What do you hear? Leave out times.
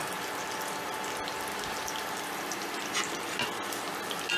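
Chicken pieces sizzling in hot oil in a cast iron mini wok, a steady frying hiss.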